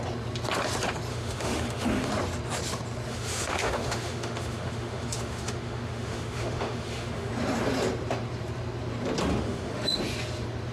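Paper and hanging file folders being handled in a filing drawer: rustling with scattered knocks, the sharpest about nine seconds in, over a steady low hum.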